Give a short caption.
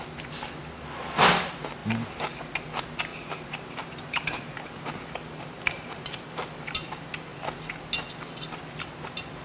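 Metal chopsticks clicking and tapping against plates and a pan as food is picked up, with chewing, over a faint steady low hum.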